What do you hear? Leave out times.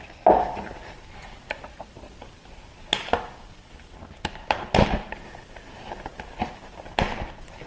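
Clear plastic blister packaging crinkling and crackling as a toy figure and its small accessories are worked out of a cardboard box, with scattered sharp clicks and taps.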